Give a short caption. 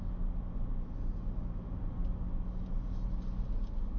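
A vehicle driving on city roads: a steady low engine drone and road rumble.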